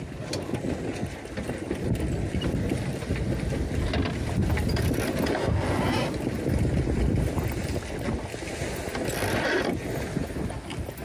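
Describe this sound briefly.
Sailing yacht under way in strong wind: a steady rush of wind and water against the hull, with wind noise on the microphone and a number of short knocks and splashes now and then.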